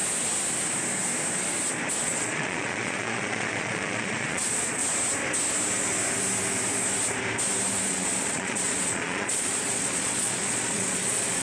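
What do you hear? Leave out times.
Gravity-feed paint spray gun hissing steadily as compressed air atomises the paint. The hiss drops out briefly several times, over a steady low hum.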